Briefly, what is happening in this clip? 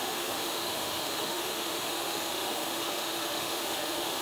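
DeWalt jobsite table saw running at full speed with a steady high motor whine while a board on a crosscut sled is pushed through the blade for a shallow flattening pass.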